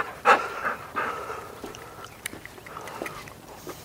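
Golden retriever panting faintly, a few quick breaths in the first second, then fading to near quiet.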